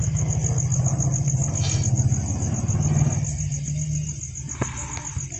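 Crickets chirping in a steady, evenly pulsing high trill. Under it runs a low hum that fades out about four seconds in.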